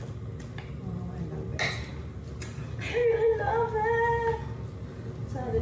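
A wooden spatula stirring noodles in a nonstick pan, with a couple of sharp knocks against the pan in the first half. A woman's voice holds a drawn-out, wavering note for about a second and a half, starting about three seconds in.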